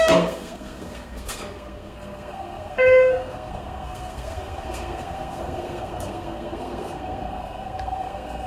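Schindler 330A hydraulic elevator car travelling down, heard from inside the cab as a steady hum. A single short chime tone sounds about three seconds in.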